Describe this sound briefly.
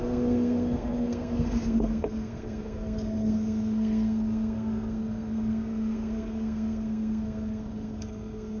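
A kayak's electric motor whines steadily as it drives the boat.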